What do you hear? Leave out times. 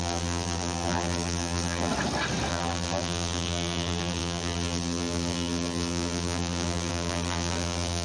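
Tracked JCB hydraulic excavator's diesel engine running steadily as it digs, with a few short knocks from the bucket and earth.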